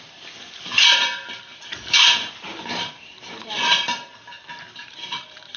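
A small steel bowl clanking as a monkey knocks it about on a rope cot: three loud clanks over about three seconds, each ringing briefly, then lighter scraping.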